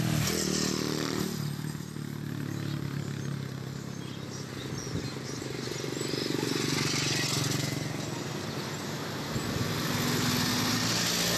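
Motor vehicles driving past on the road one after another, each swelling and fading: a first with an engine note under one and a half seconds in, a second near the middle, and a longer third near the end.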